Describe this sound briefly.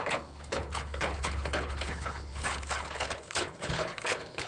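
Hand tin snips cutting thin, rusty sheet steel, a rapid irregular run of crunching snips.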